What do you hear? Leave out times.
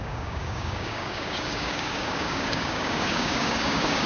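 A car running, a steady low hum under road and engine noise.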